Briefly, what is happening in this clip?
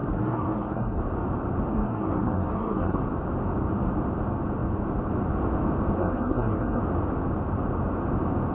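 Steady road and engine noise inside a Toyota Tacoma pickup's cabin while driving, recorded by a dashcam.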